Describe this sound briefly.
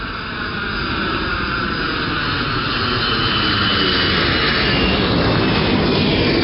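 Jet airliner engines running.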